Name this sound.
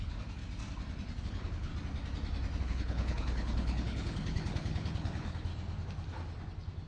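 vehicle engine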